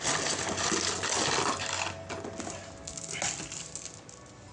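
Cardboard and plastic packaging rustling as a chainsaw chain is handled, its metal links clinking, with one sharp click about three and a half seconds in.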